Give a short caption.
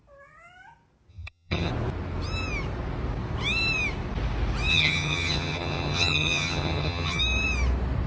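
A cat meowing over and over.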